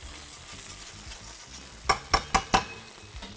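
Curry-marinated chicken sizzling in a hot grill pan, a steady faint hiss. A few sharp clicks of metal tongs against the pan come a little past the middle.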